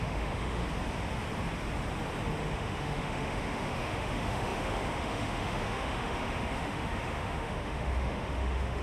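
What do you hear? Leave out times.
Steady rushing outdoor noise.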